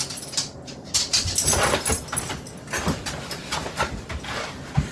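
A dog jumping up onto canvas fabric spread over a table and moving about on it: the canvas rustles in a run of bursts, with a thump near the end.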